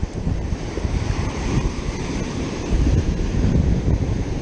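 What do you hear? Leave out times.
Ocean surf breaking and washing up the sand, with wind buffeting the microphone.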